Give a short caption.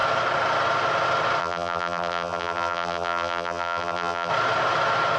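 A workshop machine tool's electric motor starts up.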